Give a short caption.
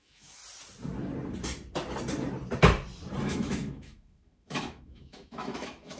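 Kitchen drawer or cupboard being opened and rummaged through.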